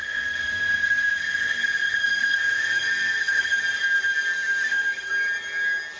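Double-deck passenger train's brakes squealing as it runs into the station: a loud, steady, high-pitched squeal that wavers slightly near the end.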